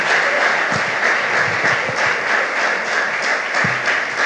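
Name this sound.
applause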